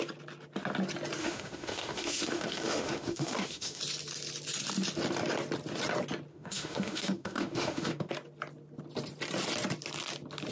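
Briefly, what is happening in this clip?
Plastic packaging and a shopping bag rustling and crinkling as purchases are unpacked, with a few sharp knocks of boxes and packets being set down.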